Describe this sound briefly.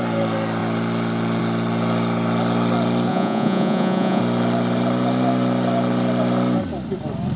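Portable fire pump's small petrol engine running steadily.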